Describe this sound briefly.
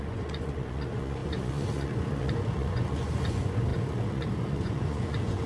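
A truck's engine running steadily, a constant low hum, with a faint, regular ticking over it.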